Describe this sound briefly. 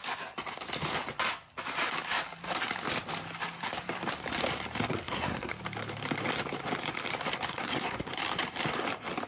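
Plastic food pouches crinkling and rustling as hands handle them and pack them into a cardboard box.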